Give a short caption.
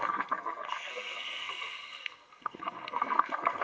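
A scuba diver breathing through a regulator, heard underwater.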